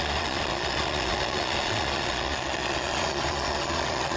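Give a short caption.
Propane torch burning with a steady hissing roar as it heats the steel hot end of a 3D-printed Stirling engine's cylinder head, with a few faint clicks from the displacer rod being worked by hand.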